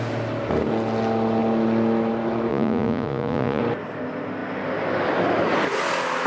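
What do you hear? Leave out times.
Porsche track cars at full throttle going by.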